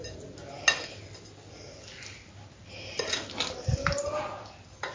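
Mostly near silence, with faint scraping and clinks of a metal spoon stirring oil-coated spiced cauliflower pieces in a bowl, mixing in the vinegar, and a single click about a second in.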